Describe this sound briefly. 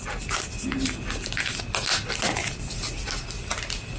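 Thin plastic protective sleeve crinkling and rustling as a smartphone is slid out of it.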